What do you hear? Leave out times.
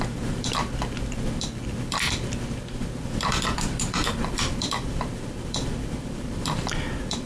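Irregular, faint clicks and taps from a computer mouse and keyboard.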